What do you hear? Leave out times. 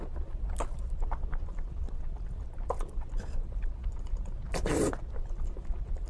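Close-up eating sounds of a person slurping and chewing spicy noodles, played back at double speed. There are wet mouth clicks and short sucks.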